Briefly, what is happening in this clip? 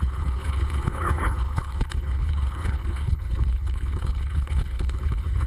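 Steady low rumble of wind and ride vibration on a bike-mounted camera's microphone as a bicycle rolls over a rough dirt trail, with frequent small rattles and knocks from the bike over the bumps.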